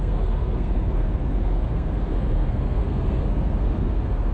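Loud, steady rush of wind and engine noise in a light aircraft's cabin, with the jump door open in flight.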